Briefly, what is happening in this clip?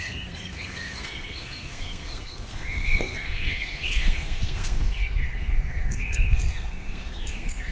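Many forest birds chirping and calling in a steady chorus of short, high notes, over a low rumble.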